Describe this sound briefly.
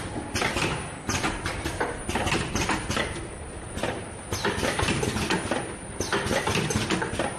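Automatic bottle filling and capping line running, with plastic bottles clattering and knocking along the conveyor in irregular, closely spaced bursts over a steady machine noise.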